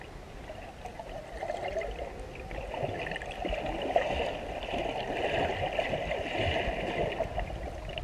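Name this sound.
underwater water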